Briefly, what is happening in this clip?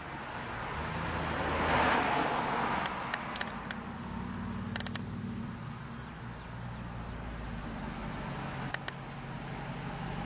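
2002 Ford SVT Lightning pickup with its supercharged 5.4-litre V8 driving past.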